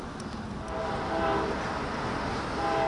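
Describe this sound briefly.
Diesel locomotive air horn sounding two long blasts, a short one and a long one, the pattern of the grade-crossing signal.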